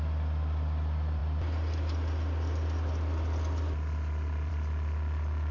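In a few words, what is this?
tractor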